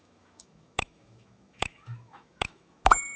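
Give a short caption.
Metal spatula knocking and scraping in a black iron kadai of hot oil with dried red chilies frying.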